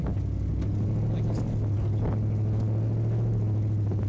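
Engine of an open off-road vehicle running steadily as it drives over a rough sand track, heard from on board, with a few short knocks and rattles.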